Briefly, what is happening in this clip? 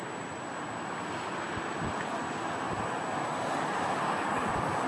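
Steady city traffic noise, swelling and easing a little, with wind buffeting the microphone.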